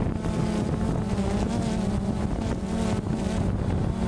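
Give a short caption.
Small multirotor drone's motors and propellers running, with a buzzing pitch that wavers up and down as the throttle changes.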